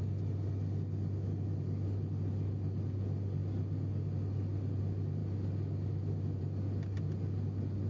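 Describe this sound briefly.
Turboprop airliner's engine and propeller drone in flight, heard from inside the cabin: a loud, steady, deep hum that does not change.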